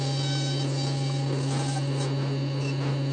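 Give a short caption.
Wood lathe running with a steady low hum and a faint high whine, while sandpaper is held against a small spinning maple finial.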